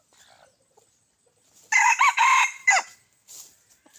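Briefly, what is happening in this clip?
Young red junglefowl cockerels, eight to nine months old, crowing.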